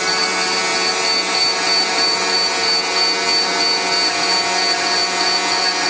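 School bus warning buzzer sounding continuously with the key switched on, a steady high-pitched buzz, set off by the open emergency exit door.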